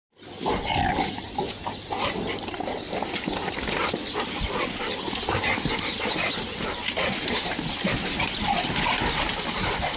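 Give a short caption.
Dogs in a boarding kennel: occasional short dog noises among scattered knocks and clicks.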